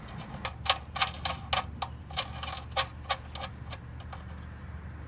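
A quick run of light metallic clicks, about four or five a second, for a little under three seconds, as the oil drain plug is turned back into the oil pan of a BMW M20 inline-six.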